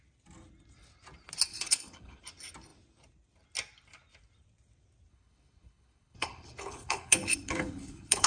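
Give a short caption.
Small metal hand tools and parts clicking, tapping and clattering in scattered handfuls during work at a small-block Chevy's fuel pump mounting plate.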